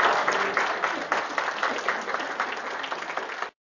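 Congregation applauding: a dense patter of many hands clapping that eases slightly, then cuts off suddenly near the end.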